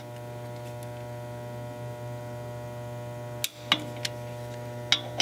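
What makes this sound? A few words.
torque wrench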